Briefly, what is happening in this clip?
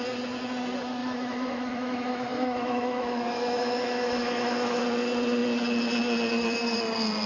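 CMB 26cc two-stroke petrol engine of a radio-controlled racing boat running at high revs through its tuned exhaust, a steady high buzzing note.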